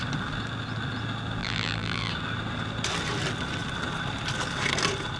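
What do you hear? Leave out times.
Harsh, crow-like bird calls in several short bursts.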